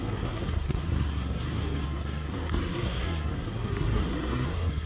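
A vehicle driving along with a steady, loud low rumble. The sound changes abruptly near the end.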